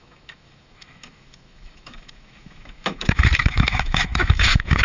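A freshly netted chinook salmon thrashing in a landing net as it comes aboard a small fibreglass boat. About three seconds in, a loud, rapid run of splashes and knocks against the hull starts and goes on for about two seconds.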